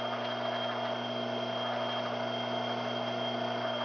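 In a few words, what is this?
metal lathe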